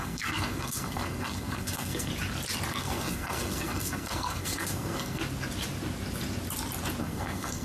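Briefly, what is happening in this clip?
A person eating fried rice with his hand, close-miked.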